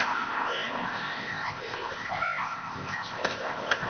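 Indistinct voices and calls from spectators and players around an ice hockey rink, with two sharp knocks, one just after the start and one near the end.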